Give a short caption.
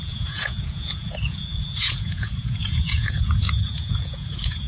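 Outdoor ambience: insects chirring steadily in several high tones over a low, continuous rumble, with scattered small clicks and rustles.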